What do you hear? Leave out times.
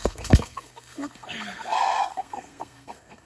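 A loose hen being chased through long grass: sharp thumps and rustling as a grab is made for her, the loudest sounds.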